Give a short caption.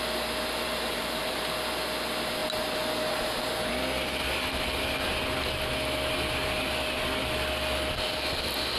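Shark Navigator upright vacuum cleaner running continuously with a steady motor whine.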